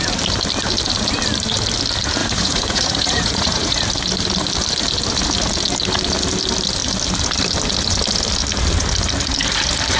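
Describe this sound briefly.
Fish-paste patties deep-frying in hot oil in a steel wok.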